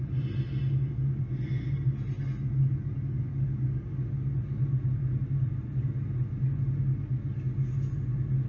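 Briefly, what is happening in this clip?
Steady low hum of background noise.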